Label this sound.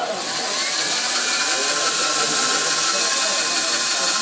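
electric motor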